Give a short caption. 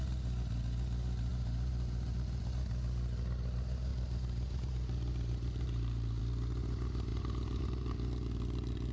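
Honda CBR1000RR Fireblade's inline-four engine idling steadily through a Pipe Werx aftermarket exhaust silencer.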